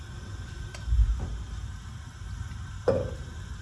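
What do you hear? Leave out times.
Kitchen cooking sounds.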